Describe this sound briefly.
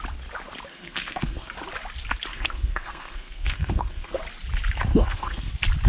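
A person moving on foot through brush: irregular crackling and rustling of leaves and twigs.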